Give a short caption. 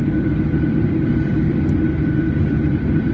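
Cabin noise inside a Boeing 737-800 taxiing: a steady low rumble from its CFM56-7B engines at low thrust, with a faint steady high whine over it.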